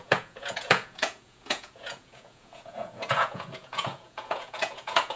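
Irregular plastic clicks and knocks from the switch knob on the end of a Bernina 1000 sewing machine being turned back and forth, checked as a possible cause of the motor failing to run.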